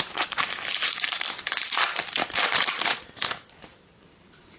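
Foil wrapper of a Topps Chrome trading-card pack being crinkled and torn open by hand, a dense run of crackling that stops about three and a half seconds in.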